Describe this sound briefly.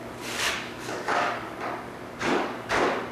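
A series of about seven short scraping strokes, unevenly spaced.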